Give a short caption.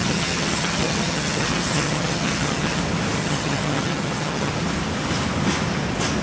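Freight cars (covered hoppers and tank cars) rolling steadily past: continuous wheel-on-rail noise with clickety-clack over the rail joints and some high-pitched wheel squeal.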